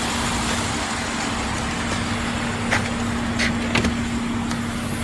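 Light clicks about three and four seconds in, the second as the BMW M235i Convertible's trunk release is pressed and the boot lid unlatches. Under them is a steady background hum with a faint steady tone.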